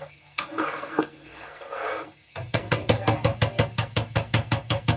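Metal spatula stirring and scraping thick mung bean stew in a cooking pan. For about the last three seconds it gives way to a fast, even run of sharp clicks, about six a second.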